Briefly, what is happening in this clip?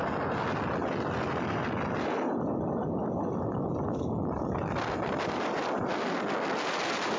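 Loud, steady wind buffeting on a phone microphone carried on a moving motorcycle, drowning out everything else.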